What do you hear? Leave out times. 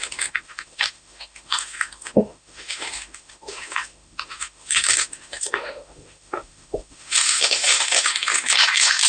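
Glossy pages of a new hardcover comic omnibus crackling as they are turned and flexed apart, in scattered bursts with quiet gaps between.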